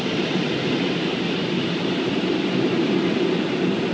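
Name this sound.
car wash blower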